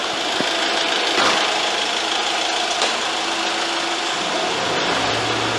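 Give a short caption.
Motorhome engine idling steadily as the vehicle creeps forward at walking pace, with a few light clicks.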